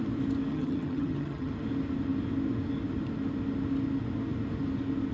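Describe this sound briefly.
Cabin noise of an Airbus A220-300 heard from a seat behind the wing, its Pratt & Whitney PW1500G geared turbofans at idle: a steady low rumble with an even, constant hum.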